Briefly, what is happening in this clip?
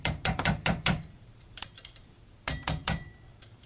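Plastic mallet striking the handle of a combination wrench to tighten a brake caliper bracket bolt.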